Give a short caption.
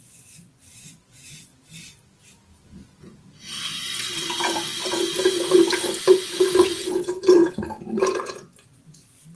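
Double-edge safety razor scraping through lathered stubble in faint short strokes.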